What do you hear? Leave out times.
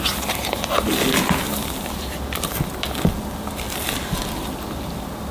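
A spatula folding meringue into thick red velvet cake batter in a bowl: soft wet squelching strokes with small clicks and scrapes against the bowl.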